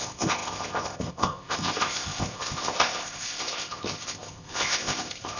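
Crinkling plastic packaging with small clicks and taps as a handheld two-way radio and its battery are handled.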